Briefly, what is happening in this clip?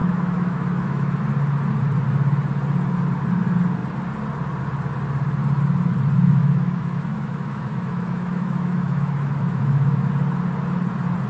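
A steady low droning hum that slowly swells and fades, with a thin high hiss above it.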